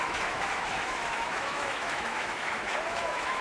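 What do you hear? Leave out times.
Concert-hall audience applauding steadily after an orchestral performance.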